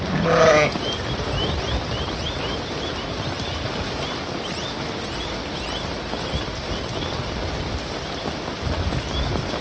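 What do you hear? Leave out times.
Steady rain falling.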